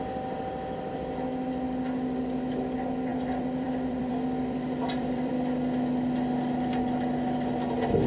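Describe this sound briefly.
Truck engine idling steadily.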